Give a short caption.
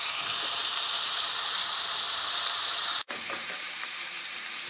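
Chopped onions and peppers sizzling in olive oil in a stainless steel pot as a wooden spoon stirs them, being sautéed until soft.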